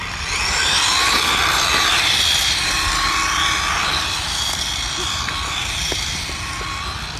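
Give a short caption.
Losi Mini-T 1/18-scale electric RC truck driving on asphalt.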